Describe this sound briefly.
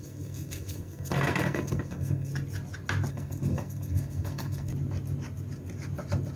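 A white plastic smoother pressing and scraping a layer of coconut burfi mixture flat in a steel tray: quiet rubbing and scraping, with a few sharper knocks of tool on tray.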